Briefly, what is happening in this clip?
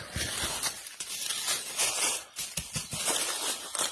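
Dry fallen leaves rustling and crackling as the leaf litter is disturbed by hand, in irregular bouts with several abrupt cuts.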